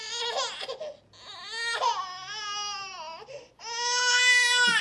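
Infant crying: three long, high-pitched wails with short breaths between them, the last one the loudest.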